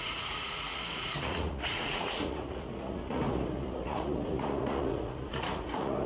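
Cordless drill running steadily as it bores a tap-size hole through a metal plate, the motor whine stopping a little under one and a half seconds in. Irregular metal scraping and clatter follow as the drilled plate is handled on a steel bench.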